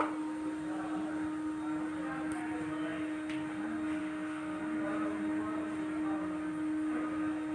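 A steady electrical or mechanical hum holding one pitch, with a few faint taps of a fingertip on the touchscreen.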